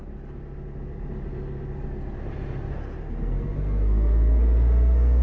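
Swapped-in VW 2.0 L common-rail TDI four-cylinder diesel running just after a cold start at minus 17 °C. It idles steadily, then runs clearly louder from a little past halfway.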